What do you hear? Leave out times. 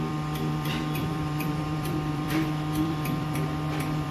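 Hot air rework station blowing steadily with a constant hum, heating a shorted capacitor on a laptop motherboard's 19 V rail to desolder it. A few faint clicks.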